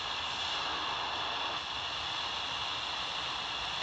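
Steady hiss and static from a Tecsun R9012 portable shortwave receiver's speaker, tuned to an 80-metre amateur AM frequency during a pause in the received operator's speech.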